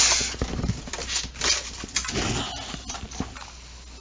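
Plastic wrapping crinkling and cardboard card boxes being handled. The loudest part is a burst of crinkling at the start, followed by scattered rustles and light knocks that die down toward the end.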